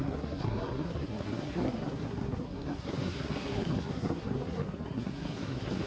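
Wind buffeting the microphone over small waves breaking and washing at the shoreline, a steady rushing noise with no let-up.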